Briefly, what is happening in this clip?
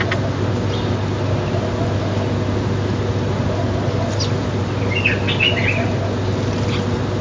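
House sparrows chirping now and then: short, thin single chirps.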